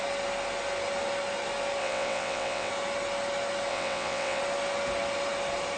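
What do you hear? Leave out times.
Rowenta Compact Power Cyclonic vacuum cleaner running steadily.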